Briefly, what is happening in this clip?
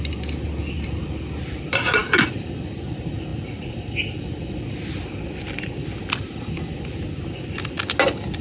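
Steady high-pitched drone of rainforest insects.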